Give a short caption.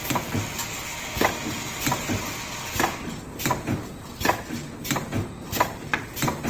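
Automatic explosion-proof bottle filling and capping machine running.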